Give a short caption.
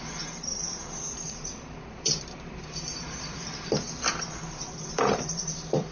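Small metal hand tools, a screwdriver and pliers, clicking and tapping against a Dupont lighter's metal body and parts in a scattered run of sharp clinks.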